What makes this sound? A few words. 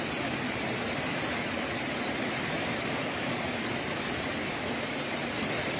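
river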